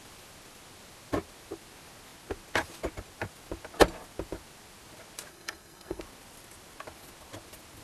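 Irregular light metallic clicks and taps as small engine parts are handled and fitted in the open aluminium crankcase of a Gilera Sport 150 engine, with a sharper knock about three and a half seconds in.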